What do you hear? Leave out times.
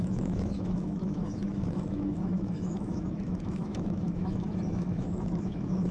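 Lectric XPeak fat-tyre e-bike riding on a trail: a steady low hum from its 750-watt hub motor over tyre and wind rumble.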